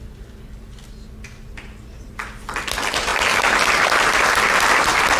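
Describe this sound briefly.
Audience applauding.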